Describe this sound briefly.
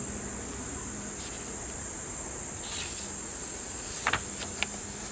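Crickets trilling steadily at a high pitch.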